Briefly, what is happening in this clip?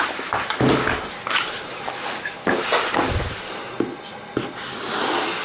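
Handling of a shrink-wrapped cardboard box: knocks and taps as it is set down and turned.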